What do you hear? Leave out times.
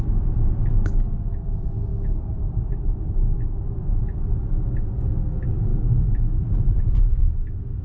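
Tesla Model X 100D driving on city roads, heard from inside the cabin: a steady low tyre and road rumble, with a faint whine that glides up and down in pitch as the car speeds up and slows, and a few light clicks.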